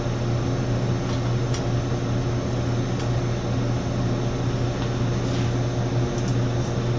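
Steady low hum of running laboratory equipment, with a few faint clicks and taps as a cable connector is handled.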